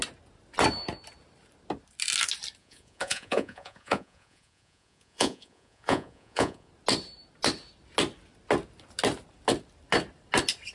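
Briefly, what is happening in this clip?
A hatchet chopping firewood into kindling on a wooden chopping block.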